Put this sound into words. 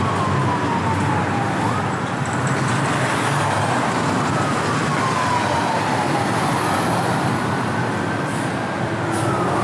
Sound effects > Human sounds and actions
Loud urban siren, beeping delivery truck, zooming motorcycle, a maniac
A nice mix of an ambulance siren, traffic, motorcycles, a maniac jabbering at passersby on the sidewalk. Recorded in AB omnis on a busy Washington, DC street.
ambiance, ambience, ambient, ambulance, atmos, atmosphere, city, field-recording, general-noise, night-time, noise, passersby, people, sidewalk, siren, soundscape, street, traffic, urban